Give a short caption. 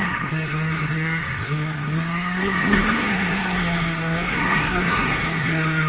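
Snowmobile engine running under throttle through deep snow, holding a steady drone and revving up sharply again and again.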